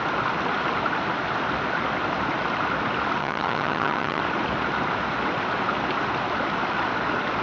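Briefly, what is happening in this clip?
Shallow creek running over a stony riffle, a steady, unbroken babble of water.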